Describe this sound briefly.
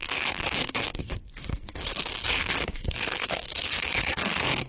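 Velcro hook-and-loop circles being peeled apart close to the microphone.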